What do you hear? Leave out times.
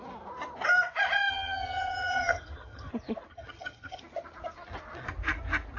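Domestic chickens clucking and calling.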